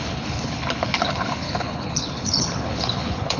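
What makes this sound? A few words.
plastic parts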